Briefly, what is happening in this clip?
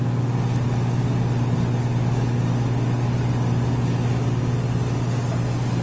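A steady low hum at an even level, with no change throughout and no separate knocks or hoofbeats standing out.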